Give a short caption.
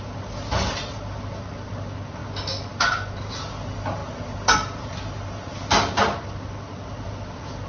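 Kitchen work noise: a steady ventilation hum with scattered knocks and clatters of metal pans and utensils.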